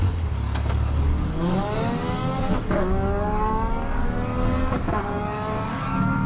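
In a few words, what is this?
car engine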